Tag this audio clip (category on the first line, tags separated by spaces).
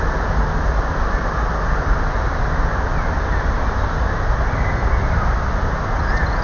Soundscapes > Nature
raspberry-pi meadow natural-soundscape field-recording nature alice-holt-forest phenological-recording soundscape